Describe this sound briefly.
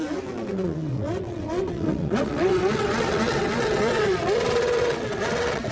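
Sport-bike engines on parked motorcycles revving at a standstill, several at once, the pitch sweeping up and down.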